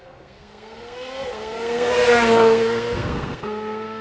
Jacksons Ln, Scarborough, UK - gold cup 2022 ... 600 group two practice ...
the steve henshaw gold cup 2022 ... 600 group two practice ... dpa 4060s on t-bar on tripod to zoom f6 ...